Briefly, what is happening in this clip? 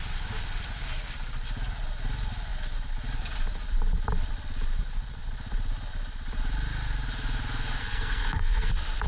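KTM 690 single-cylinder dual-sport motorcycle engine running as it is ridden along a rough dirt trail.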